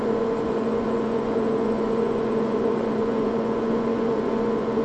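Steady electrical hum: two low steady tones over a faint even hiss, with no other event.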